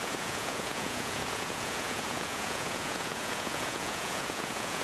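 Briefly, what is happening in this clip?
Heavy rain hitting an umbrella so hard it comes through, over the rush of a flooded creek running in rapids. A loud, steady, even noise throughout.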